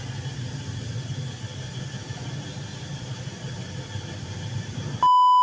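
Steady machine hum and hiss from a soft-serve ice cream machine dispensing into a cup. Near the end the hum cuts off for a loud, steady test-tone beep lasting under a second, the tone that goes with TV colour bars, and then the hum comes back briefly.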